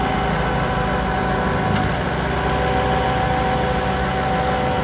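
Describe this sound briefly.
Case SR200 skid steer's diesel engine running under load while it drives a Himac 1,800 mm mulcher slasher hydraulically.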